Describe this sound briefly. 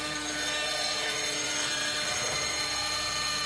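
2.2 kW spindle of a 6090 CNC router running steadily while a fine engraving bit cuts solid brass, a constant whine of several steady tones.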